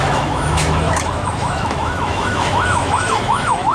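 A vehicle siren sounding a fast up-and-down yelp, about three sweeps a second, with two sharp clicks about a second in.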